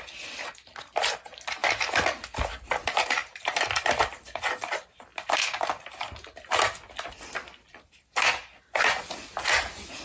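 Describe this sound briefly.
German Shepherd puppy working a hard plastic dog treat-puzzle toy with her nose: irregular clicks, knocks and scraping as its sliding tiles, knobs and disc are pushed about, with sniffing in between.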